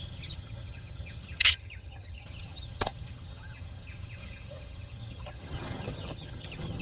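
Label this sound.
camera shutter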